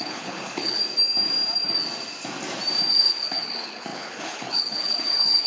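A shrill, steady whistle blown over and over, each blast about a second long and coming about every two seconds, above the shuffle and chatter of a marching crowd.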